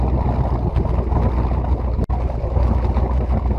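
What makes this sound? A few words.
boat engine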